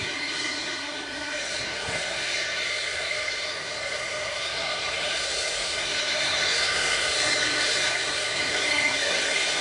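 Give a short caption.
Nitro-engined radio-controlled helicopter on 600 mm flybarless rotor blades flying aerobatics: the high-revving engine and rotor whine rise and fall in pitch with the manoeuvres.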